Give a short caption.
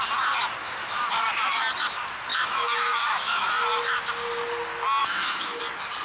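A flock of wild geese honking in flight, many overlapping calls in a continuous chorus.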